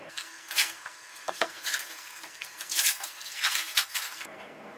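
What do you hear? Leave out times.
Masking tape torn off the roll in short rips and pressed onto a 3D-printed plastic boat hull, with knocks and rustles from the hull halves being handled.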